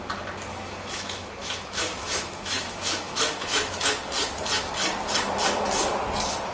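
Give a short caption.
A ratchet wrench clicking in quick, even strokes as it tightens the brake caliper's Allen-head slide pin bolts. A few scattered clicks come first.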